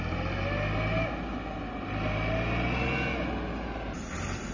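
Farm tractor's diesel engine labouring under load in two surges of revs while hauling a loaded trolley that has got stuck.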